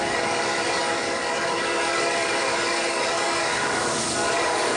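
Norfolk Southern GE D9-44CW diesel locomotive's air horn held in one long, steady chord as the freight train approaches, over the rumble of the train.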